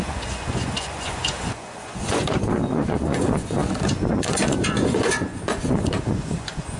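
A small lawn-mower engine being handled and set down onto an aluminium mower deck: a run of metal clunks, knocks and scraping over a low rumble, busiest from about two and a half seconds in.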